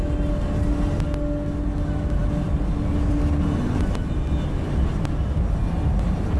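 Road noise of a car driving at highway speed, heard inside the cabin: a steady low rumble of tyres and engine, with a held hum that drops a little in pitch about three and a half seconds in.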